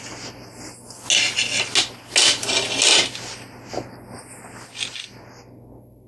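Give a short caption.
Metal fork clicking and scraping against an open sardine tin on a plate: a series of sharp irregular clinks.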